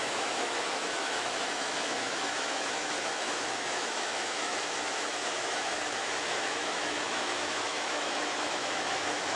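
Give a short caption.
Loram rail grinder train passing while grinding, its grinding stones on the rail making a loud, steady rush of grinding noise.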